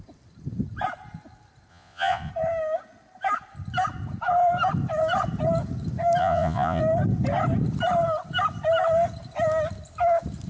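Beagle hounds baying on a rabbit's scent trail: repeated short, pitched bawls coming about two a second, starting about a second in and then running on steadily.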